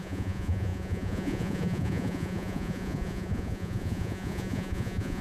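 Steady wind noise on the microphone, over the wash of sea waves against the rocks.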